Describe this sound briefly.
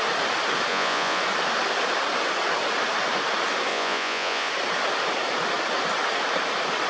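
Steady rushing noise of flowing water.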